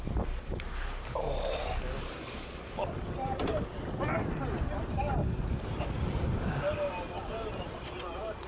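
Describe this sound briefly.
Wind buffeting the microphone on a fishing boat running through rough, choppy sea, with the rush of water along the hull.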